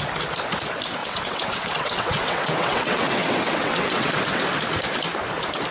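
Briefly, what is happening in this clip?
Computer keyboard typing.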